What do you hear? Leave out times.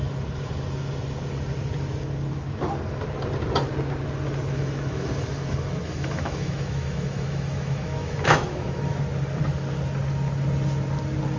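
Kobelco hydraulic excavator's diesel engine running steadily under work, with several sharp knocks from the machine working.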